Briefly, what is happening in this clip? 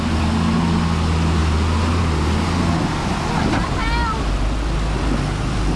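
Bus engine running with a steady low rumble on a muddy mountain road.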